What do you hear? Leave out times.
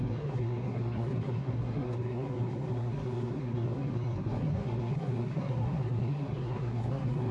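Steady road and engine noise inside a moving vehicle's cabin at highway speed: an even low drone with a constant hum.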